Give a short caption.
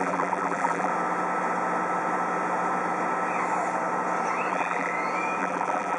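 CNC machine making brass screws, running steadily with a dense hum of several steady tones.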